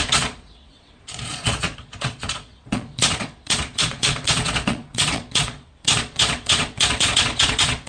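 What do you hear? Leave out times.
Olivetti Lettera 32 manual portable typewriter being typed on: quick runs of sharp key-and-typebar clacks, with a few short pauses between runs.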